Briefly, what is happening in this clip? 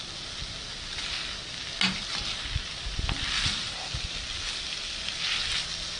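Long beans frying in oil in a pan with a steady sizzle, cooked in the oil alone without water, while a spatula stirs them.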